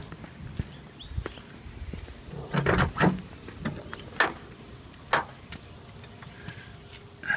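Car door of a 2001 Suzuki Swift being opened and handled: a rustling clunk, then two sharp clicks about a second apart.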